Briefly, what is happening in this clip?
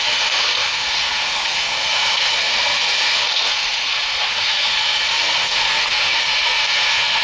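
Steady noise of a vehicle travelling down a rough dirt trail, with a few short clicks and knocks.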